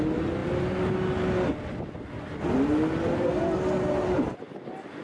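A horn made to sound like a cow's moo blows twice loudly from the cow-decorated boat. Each moo slides up in pitch, holds for over a second, then drops away; the second begins about two and a half seconds in.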